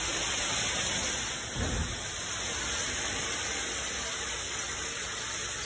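Schwing 31XT concrete pump running on its first prime, with a steady hiss-like rush as concrete pours into the hopper through the grate. A single low thump comes about two seconds in.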